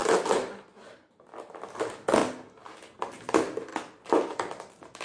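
Cardboard scraping and rustling as a round lidded container is worked up out of the tight slot in its cardboard box, with several short scrapes and knocks.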